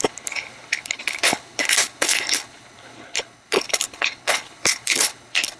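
Plastic packaging crinkling and crackling as it is handled: irregular sharp crackles with a short lull about halfway through.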